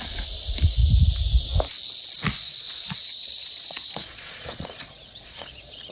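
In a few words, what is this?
insects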